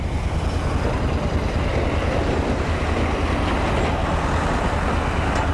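Royal Enfield Interceptor 650's parallel-twin engine running steadily on the move, under a loud, steady rush of wind and road noise.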